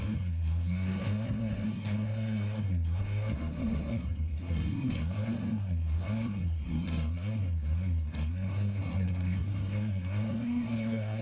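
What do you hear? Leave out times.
Off-road buggy engine running under load.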